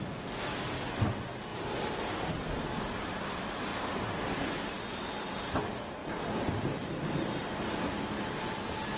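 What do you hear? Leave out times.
Double-cut band headrig sawing a log as the log carriage runs along its track: a loud, steady machine din with a faint high whine, broken by several sharp knocks and clanks.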